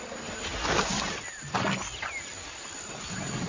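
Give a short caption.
Forest elephant probing a muddy salt-lick hole with its trunk.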